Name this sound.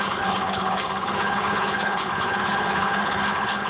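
grain mill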